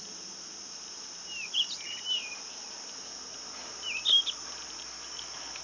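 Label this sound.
birds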